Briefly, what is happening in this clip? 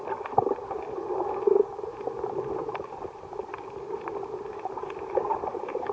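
Underwater ambience: a steady, muffled hum with constant light crackling and clicking, as heard below the surface.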